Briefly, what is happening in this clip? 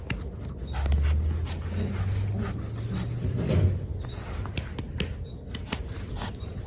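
Australian Shepherd puppies moving about and playing on concrete: light, scattered taps and scuffs of small paws.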